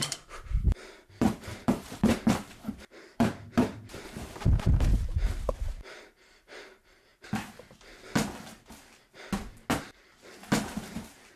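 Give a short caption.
A cardboard shipping box being handled and opened by hand: a string of irregular knocks and taps on the cardboard.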